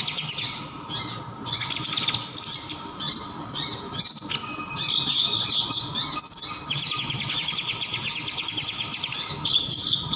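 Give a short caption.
Kolibri ninja (a sunbird) singing.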